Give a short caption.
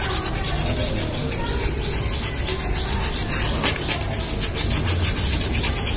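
Cotton-tipped swab scrubbing a circuit board wet with cleaning fluid, a steady rapid rubbing as carbon deposits are worked off the board.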